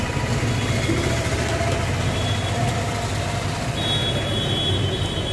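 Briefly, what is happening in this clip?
Road traffic noise with vehicle horns honking.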